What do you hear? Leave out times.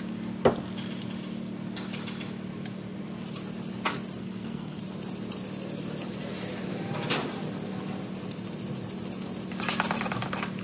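Steel plane blade rubbed back and forth on sharpening stones and a diamond plate: quiet bouts of gritty scraping, with a couple of sharp clicks from the blade or stones being set down, over a steady low hum.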